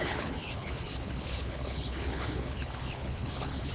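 Insects chirping outdoors, a high-pitched pulse repeating about twice a second, over a low steady rumble.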